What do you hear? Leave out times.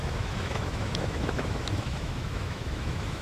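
River of molten lava flowing: a steady low rumble and hiss with a few faint cracks, mixed with wind buffeting the microphone.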